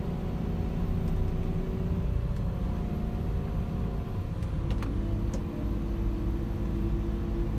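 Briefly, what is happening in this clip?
Old D108A snow groomer's engine running steadily under load, heard from inside the cab as it breaks trail through deep snow.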